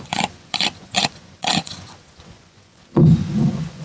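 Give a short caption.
A large freshly landed fish thrashing on the line beside the boat.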